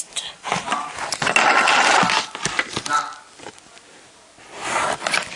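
Handling noise: scattered knocks and clicks with a loud stretch of rustling and scraping about a second in, then another short burst of rustling and clicks near the end.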